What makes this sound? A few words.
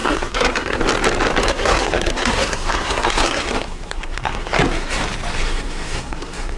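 plastic bag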